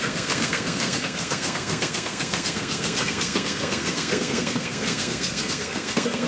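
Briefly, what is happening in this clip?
Heritage passenger carriages of a steam-hauled train rolling past close by, their wheels clattering steadily over the rail joints.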